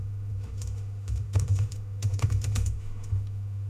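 Typing on a computer keyboard: irregular short runs of keystrokes, over a steady low hum.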